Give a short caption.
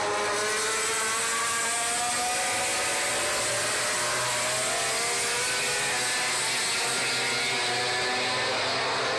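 Several 800 cc four-cylinder MotoGP race bikes at full throttle, their engine notes rising in repeated sweeps as they accelerate and change gear.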